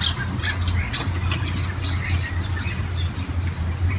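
Small birds chirping over and over in short high calls, with a low steady hum underneath.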